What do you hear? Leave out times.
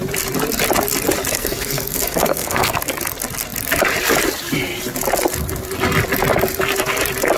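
Bicycle riding over a wet dirt trail and loose gravel: the tyres crunch and the bike rattles over bumps and stones, with a faint steady hum underneath.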